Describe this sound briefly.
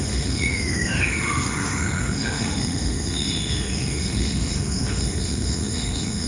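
Outdoor ambience of insects shrilling steadily, one of them in a fast pulsing trill.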